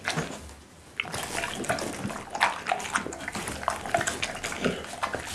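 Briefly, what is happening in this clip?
A pit bull chewing and lapping raw beef tongue slices, a steady run of wet smacking and sloppy bites with irregular clicks of teeth and tongue.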